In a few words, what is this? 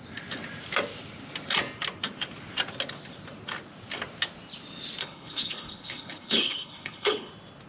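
brake hardware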